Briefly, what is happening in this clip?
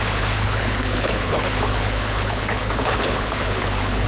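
Compact excavator's diesel engine running steadily while the bucket tears branches and mud out of a beaver dam, with repeated sharp cracks and knocks of wood. Water rushes underneath.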